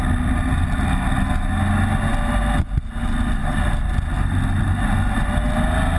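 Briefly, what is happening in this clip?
BMW K75's three-cylinder engine running steadily under way, picked up by a windshield-mounted camera together with rushing wind. The engine pitch rises and falls through the bends.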